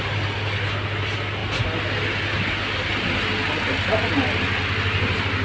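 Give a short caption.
Steady low mechanical hum with an even wash of noise, the room sound inside a railway coach.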